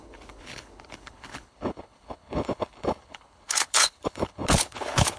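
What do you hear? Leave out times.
Gewehr 43 semi-automatic rifle in 7.92×57mm Mauser firing.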